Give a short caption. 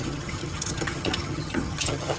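Scattered light clicks and taps of a plastic wiring harness and corrugated wire loom being handled and routed by hand, irregularly spaced over a steady low hum.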